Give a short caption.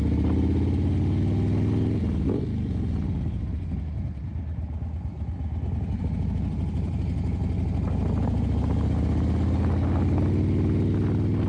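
Harley-Davidson Dyna Super Glide Custom's S&S 107 cubic inch V-twin, through a Vance & Hines 2-into-1 exhaust, accelerating through the gears.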